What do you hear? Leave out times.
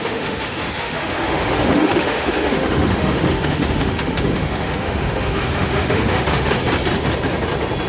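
Freight cars of a mixed freight train rolling past, a steady rumble with the clickety-clack of their wheels over the rail joints.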